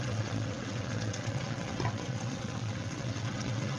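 Green beans and minced pork simmering and sizzling in a wok with a little hot water added, over a steady low hum, with a spatula clicking and scraping against the pan a few times.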